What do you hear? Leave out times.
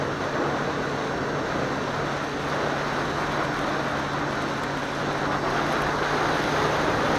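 Seawind seaplane in flight, heard from a camera on board.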